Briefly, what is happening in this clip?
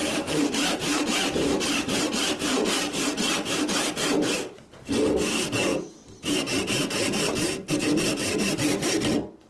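Handsaw cutting across a wooden dowel held in a vise, shaping the angled shoulder of a bench dog.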